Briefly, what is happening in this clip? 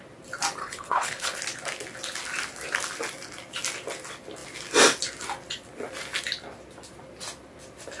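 Close-miked eating sounds: wet chewing and sucking on sauce-covered braised chicken feet, coming in irregular bursts.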